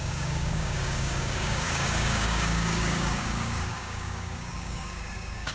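A road vehicle passing by, its rumble and hiss swelling to a peak about halfway through and then fading. A short click comes near the end.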